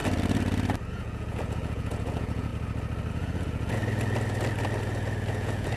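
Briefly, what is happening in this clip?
Honda Africa Twin CRF1000L's parallel-twin engine running at low, steady revs.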